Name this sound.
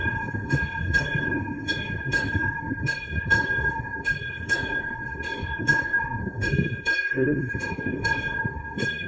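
level crossing bell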